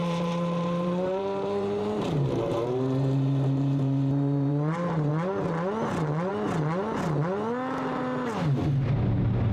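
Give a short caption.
Ferrari 550 GTS Maranello GT1's 6-litre 65° V12 revved while stationary.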